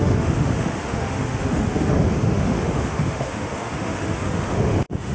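Mountain stream rushing and splashing over rocks in a steady, full white-water roar. It drops out for an instant near the end, then carries on.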